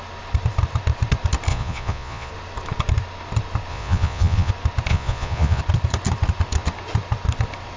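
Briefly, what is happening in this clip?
Typing on a computer keyboard: runs of quick keystroke clicks with short pauses between, over a steady low hum.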